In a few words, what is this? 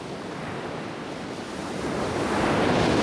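sea waves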